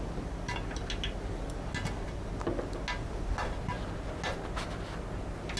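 Popcorn kernels just starting to pop in hot bacon grease inside a lidded cast-iron Dutch oven: about ten sharp, separate pops at irregular intervals, over a faint steady hum.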